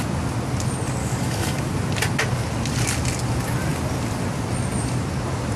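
A steady low hum, with a few light clicks near the start and two sharp metallic clicks about two seconds in, from hands working at the boat dolly's steel caster post and bottle jack.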